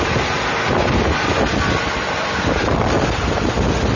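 Wind buffeting the microphone on a moving small boat, with the boat's motor running steadily underneath.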